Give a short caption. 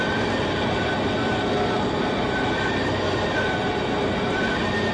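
Single-engine light airplane's engine and propeller running steadily at reduced power, heard loud from inside the cockpit during the landing.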